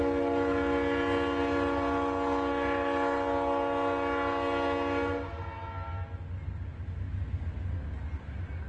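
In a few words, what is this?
train horn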